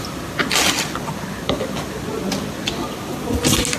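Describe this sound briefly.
Hands pulling raw chicken meat off the bone: faint, irregular wet squelches and small clicks.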